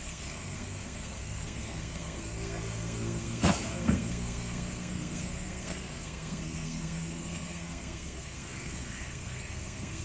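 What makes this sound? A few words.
background hum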